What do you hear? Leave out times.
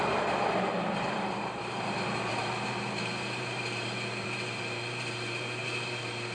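Metal lathe running with a flywheel turning in its chuck while its face is machined flat: a steady machine whine made of several fixed tones.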